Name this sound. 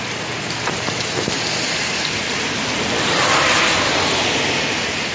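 rain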